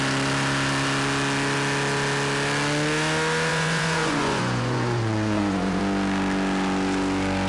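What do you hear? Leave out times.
Portable fire pump's engine running at low revs.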